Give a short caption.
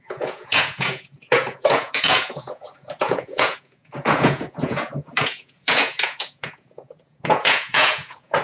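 Irregular knocks, taps and scrapes from unpacking a box of Upper Deck The Cup hockey cards: the cardboard outer box is handled and opened, and the metal tin inside is set down on a glass counter and its lid opened.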